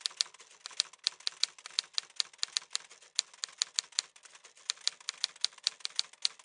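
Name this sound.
typewriter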